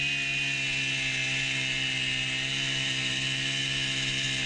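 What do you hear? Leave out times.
Gas-powered ice auger with an 8-inch bit running at full throttle, steady under load as it bores through the ice.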